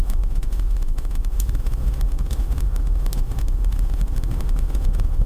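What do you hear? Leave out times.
Steady low rumble of a car driving, recorded from a dashcam inside the cabin: engine and road noise, with faint scattered ticks.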